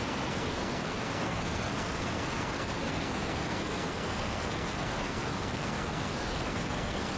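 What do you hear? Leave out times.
Loud, even hiss like TV static, steady and unchanging, with no engine note or voice heard through it.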